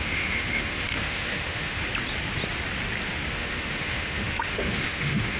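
Water swishing and lapping as a push net is worked through shallow floodwater by a man wading, over a steady outdoor hiss with a few faint bird chirps.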